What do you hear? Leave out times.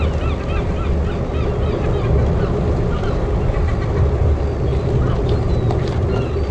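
Birds calling with many short, repeated honking calls over a steady low rumble of wind and tyres.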